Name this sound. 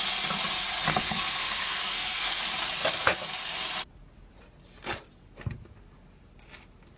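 frying food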